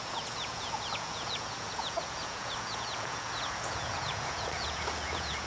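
Young chicks peeping in a steady run of short, high notes that fall in pitch, a few a second, with hens of the backyard flock clucking.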